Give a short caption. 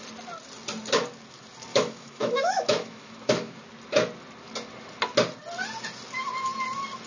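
Battered green chilli pakoras deep-frying in hot oil in a steel kadai.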